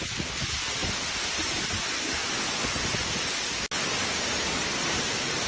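Tall waterfall pouring down a rock face, a steady rushing of falling and splashing water, with a split-second break in the sound about three and a half seconds in.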